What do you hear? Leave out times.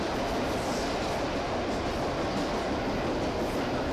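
Vintage IRT Lo-V subway car running at speed through a tunnel, heard from inside the car: a loud, steady wheel-on-rail running noise with brief high screeches now and then.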